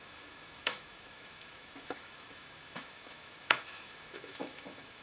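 Light clicks and taps as a small circuit board and a soldering iron are handled during hand-soldering, about six scattered over a few seconds, the loudest a little under three and a half seconds in.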